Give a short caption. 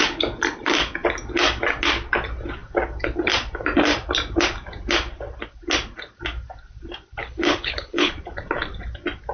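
Close-miked chewing of a chocolate-coated Magnum ice cream bar: the crisp chocolate shell cracking between the teeth, with many quick wet mouth clicks.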